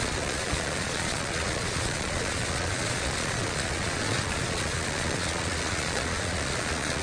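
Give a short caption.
Water fountain running: a steady, even splash of falling water.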